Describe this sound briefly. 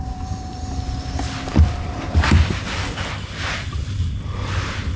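Fishing-boat handling sounds: a spinning reel being cranked and the rod and line worked over a low steady hum.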